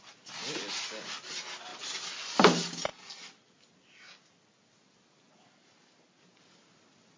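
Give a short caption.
Foam packing inserts and cardboard rubbing and scraping as an iMac is pulled out of its box, in several noisy stretches with three sharp knocks.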